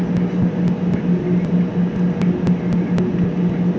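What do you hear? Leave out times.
Airbus A320 heard from inside the passenger cabin while taxiing on the ground: the jet engines run at low power as a steady droning hum that beats and pulses slightly, over a constant rush of cabin and engine noise.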